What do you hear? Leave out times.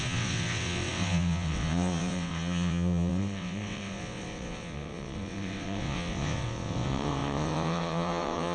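Rally car engine driven hard through a slalom course, its revs climbing and falling several times as it accelerates, lifts off and changes gear.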